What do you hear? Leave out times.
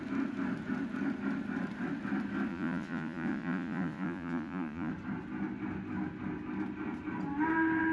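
Lionel O-gauge model of a C&O H-7 steam locomotive running along the track with a steady rumble.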